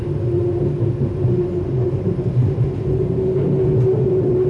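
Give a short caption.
Detroit People Mover car, driven by linear induction motors, running along its elevated guideway, heard from inside the car.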